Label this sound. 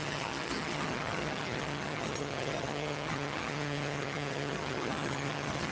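traffic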